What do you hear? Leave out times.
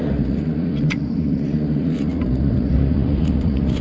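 Steady low mechanical hum with a constant droning tone, with a few faint clicks over it.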